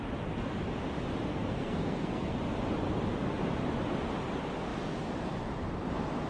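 Ocean surf breaking and washing up a sandy beach, a steady rush, with wind buffeting the microphone.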